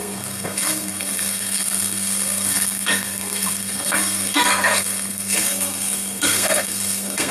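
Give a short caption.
Chopped onion and spice powders sizzling in hot oil in a pan while a flat metal spatula stirs them.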